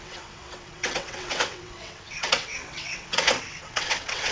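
Metal lathe parts clacking as the turret's trip and locking mechanism is worked by hand: a series of sharp metallic clicks and clunks, about one every half second to a second.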